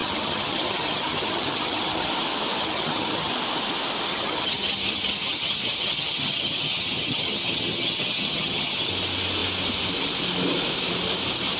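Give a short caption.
Busy city street ambience with passing traffic under an elevated railway, in several clips spliced together with sudden changes.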